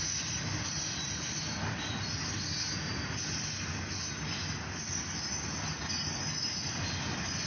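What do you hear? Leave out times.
Double-stack container train's loaded well cars rolling past: a steady low rumble of steel wheels on rail, with high-pitched wheel squeal above it.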